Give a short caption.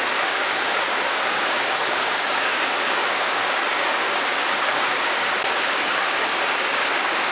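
Small waterfall: a thin curtain of water falling onto rocks and splashing into a pool, a steady, even rushing splash with no change.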